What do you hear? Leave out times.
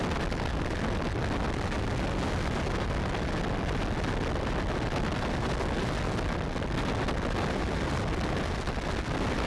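Heavy, steady wind roar on the microphone of a motorcycle at cruising speed, with the BMW K1200R Sport's inline-four engine running at a constant mid-range pace underneath.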